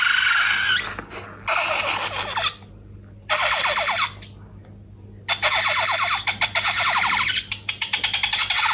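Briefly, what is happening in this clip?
A rubber balloon sputtering and squeaking in four bursts of fast pulses.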